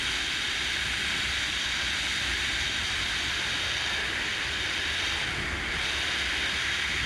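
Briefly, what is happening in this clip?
Loud, steady rush of wind over a body-mounted camera during a fast wingsuit-style flight, with a low rumble of buffeting beneath and two brief dropouts.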